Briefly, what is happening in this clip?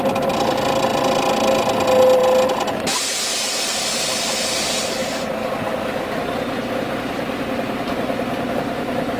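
Interior sound of a Scania CN113CLL city bus under way: its six-cylinder diesel engine running.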